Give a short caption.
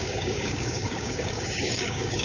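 Splashing water over a steady outdoor background of moving water.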